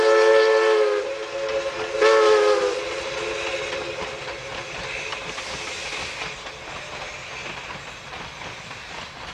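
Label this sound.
steam locomotive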